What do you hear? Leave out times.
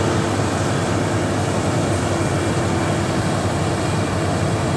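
Combine harvester running steadily, a loud, even engine drone.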